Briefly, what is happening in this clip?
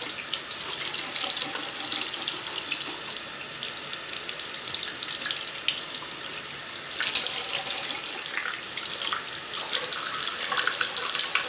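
Bathroom faucet running steadily into a sink, the stream splashing over hands and makeup brushes being washed under it.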